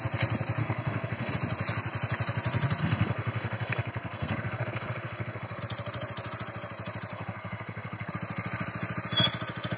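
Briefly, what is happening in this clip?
Motorcycle engine running steadily at low speed, with a few sharp knocks and rattles along the way.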